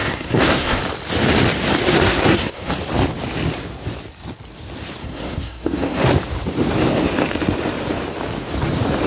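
Nylon shell of a Rab Ascent 900 down sleeping bag rustling in irregular bursts as someone climbs in and settles into it, with a quieter lull about halfway through.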